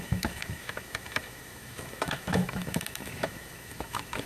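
Light, scattered clicks and taps, with a quick run of four about three seconds in.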